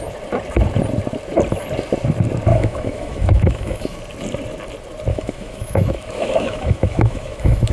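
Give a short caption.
Underwater recording of water sloshing and bubbling irregularly as the camera moves through the water, with faint high-pitched whistles from spinner dolphins. The whistles rise and fall and come several times.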